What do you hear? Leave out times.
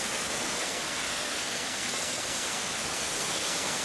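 Heavy rain pouring steadily during a severe thunderstorm, with a few low rumbles of thunder now and then.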